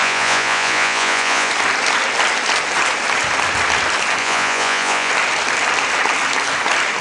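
Audience applauding: many hands clapping together in a steady, dense patter that eases slightly near the end.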